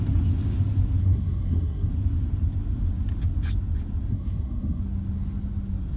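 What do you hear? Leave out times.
A string of sharp knocks and clicks on a hard surface, irregularly spaced.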